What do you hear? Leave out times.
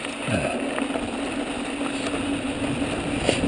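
Ibis Mojo mountain bike descending a loose dirt and gravel trail.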